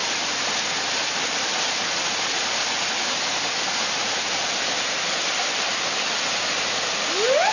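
Waterfall pouring into a shallow rock pool: a steady rush of water. A short rising call cuts through near the end.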